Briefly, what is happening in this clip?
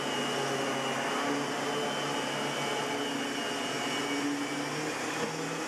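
Kenmore Progressive canister vacuum running on carpet: the Panasonic blower motor in the canister with the Ametek-motored power nozzle's brush roll turning.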